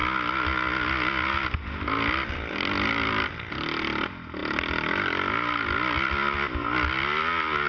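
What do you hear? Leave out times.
Honda TRX300EX sport quad's single-cylinder four-stroke engine racing, revving up and down through the gears, with the throttle briefly chopped a few times before it pulls hard again.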